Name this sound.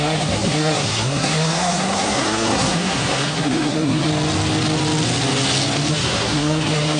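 truck engine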